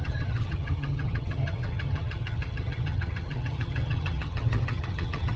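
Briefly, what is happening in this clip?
Vintage tractor engine running slowly as it pulls a parade float, its fast, even beat growing clearer as it comes close past.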